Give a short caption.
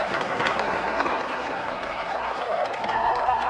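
An audience applauding.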